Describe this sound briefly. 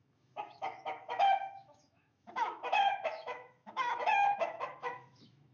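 Chickens clucking in runs of rapid clucks.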